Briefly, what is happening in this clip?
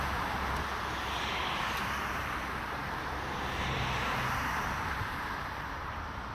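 Road traffic passing close by.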